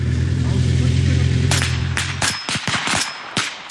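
Assault rifles firing blank rounds: about ten sharp shots at irregular spacing in the second half. Under them at first is a low steady hum that cuts off about two and a half seconds in.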